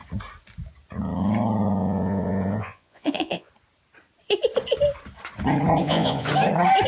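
Dogs play-growling as they tussle on the floor: one long low growl held for about two seconds, then, after a short pause, a few short yelps and more growling that gets busier toward the end.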